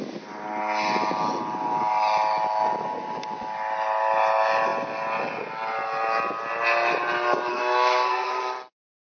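Radio-controlled scale model Spitfire's engine running at high power as the model climbs out after takeoff and passes overhead, its pitch drifting up and down as it flies. The sound cuts off abruptly near the end.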